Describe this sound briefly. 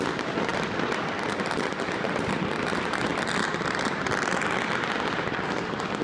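Dense crackling of countless firecrackers and fireworks going off all over a city at once, merging into a steady din in which no single bang stands out.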